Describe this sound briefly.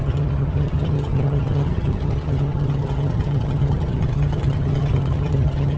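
Steady drone of a semi truck's diesel engine and road noise heard inside the cab while cruising along a highway.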